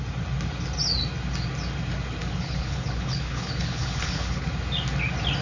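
Vinyl record playing faintly: short falling bird chirps about two a second, pitched lower from about four and a half seconds in, over a steady low rumble with scattered clicks of surface noise.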